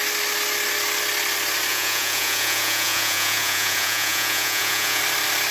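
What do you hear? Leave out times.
Ronix jigsaw running steadily as its blade cuts a curved line through a wooden board: a constant motor tone over the rasp of the blade in the wood.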